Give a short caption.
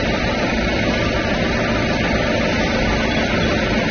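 Steady background noise: a low hum with hiss, unchanging, with no distinct knocks or other events.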